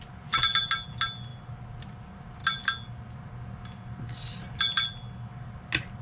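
Metal parts of a vintage Garcia Mitchell 300 spinning reel being worked by hand after reassembly: sharp metallic clicks with a brief ringing tone, in three quick clusters and a single click near the end.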